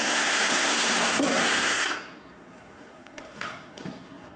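Cordless drill running a twist bit through plasterboard to drill a hole. It stops sharply about two seconds in, followed by a couple of faint clicks.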